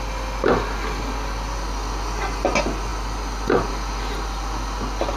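A few short knocks and scrapes of a metal wire strainer against a steel wok, about four in all, over a steady hiss from hot frying oil.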